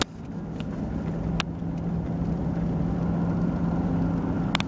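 Steady road and engine noise inside a car moving at highway speed, with a low steady hum. The level drops suddenly about a quarter second in, and there are a few short clicks.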